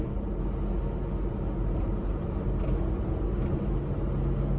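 Engine and road noise inside the cab of a 1993 Subaru Sambar kei truck cruising at highway speed: its 660 cc four-cylinder engine runs steadily under a constant roar of tyres and wind. One low engine tone grows stronger about three and a half seconds in.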